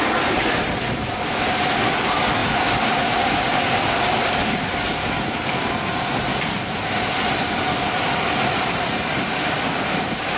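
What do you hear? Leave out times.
A steady mechanical rumble with a constant whine running under it, the level holding even throughout.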